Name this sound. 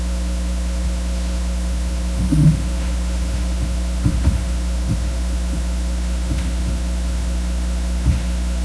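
applause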